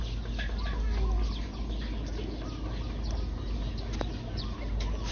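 Chickens clucking faintly with scattered short bird chirps, over a steady low rumble; a single sharp click about four seconds in.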